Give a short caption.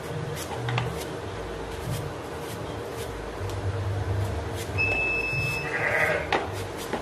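A kitchen knife peeling raw potatoes by hand, with soft scraping and faint clicks of the blade.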